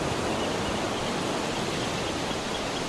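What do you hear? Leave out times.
Sea surf breaking and washing up a beach.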